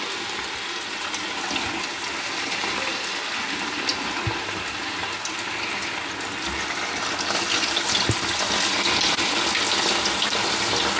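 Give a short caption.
Marinated, cornflour-coated chicken pieces deep-frying in hot oil: a steady sizzle and bubbling with a few small clicks.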